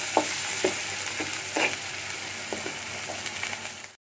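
Onion and spice masala sizzling in hot oil in a kadai, stirred with a spatula that scrapes and clicks against the pan a few times. This is the masala being fried down (kosha) until cooked through. The sound cuts off suddenly near the end.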